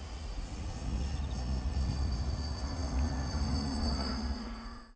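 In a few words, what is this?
model airplane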